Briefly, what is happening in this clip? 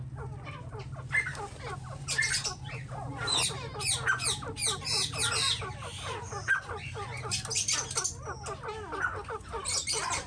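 Birds squawking.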